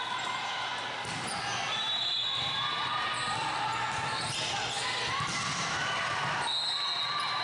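Volleyball being played in a large gym: the ball being hit and bouncing, over a constant echoing din of players' and spectators' voices.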